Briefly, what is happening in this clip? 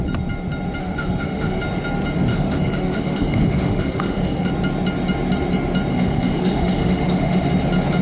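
Diesel locomotive running as a slow train approaches, with a steady low engine drone and a thin high whine, growing gradually louder. A few light clicks are heard along the way.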